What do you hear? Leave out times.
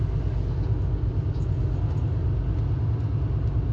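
Kenworth W900 semi truck's diesel engine running at low revs, heard inside the cab as a steady low rumble while the truck creeps forward.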